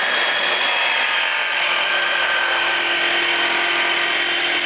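Electric hand blender with a chopper bowl attachment running steadily with a constant whine. It is blending ground hazelnut paste with cocoa and sweetener into a uniform chocolate spread.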